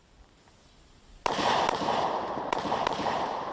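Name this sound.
rifle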